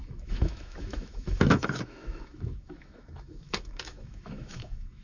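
Irregular clicks and knocks of a sea bass being handled with pliers on a boat deck, with a louder scuffle about two seconds in, over a low steady rumble.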